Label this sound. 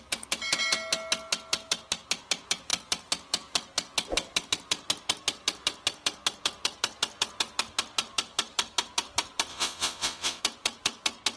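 glass tapping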